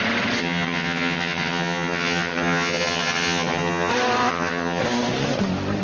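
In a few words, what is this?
car engine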